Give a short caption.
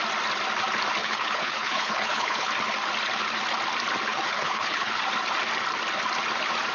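Forest stream running, a steady, even babble of flowing water.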